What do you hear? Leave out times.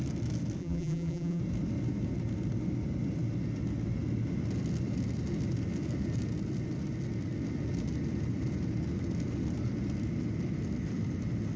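Boeing 737-900's CFM56-7B turbofan engines at takeoff thrust, heard from inside the cabin over the wing during the takeoff roll and liftoff: a steady, loud, deep rushing noise with a faint high whine above it.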